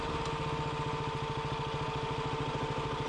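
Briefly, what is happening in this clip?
KTM Duke motorcycle engine running under the rider.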